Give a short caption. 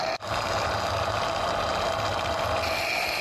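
Small electric motor whirring steadily as it spins the blades of a miniature model chaff cutter chopping green leaves.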